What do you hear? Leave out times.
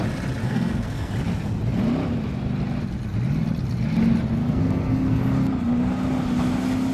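Big Yellow mega mud truck's engine running hard under load through a flooded mud pit, its pitch rising and falling again and again as the throttle is worked.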